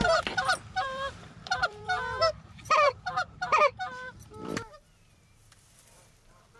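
Geese honking: a rapid run of loud, overlapping honks that bend and break in pitch. The calling cuts off suddenly about five seconds in, leaving only faint sound.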